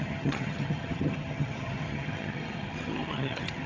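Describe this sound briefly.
Baseball smacking into leather gloves as pitches are thrown and caught.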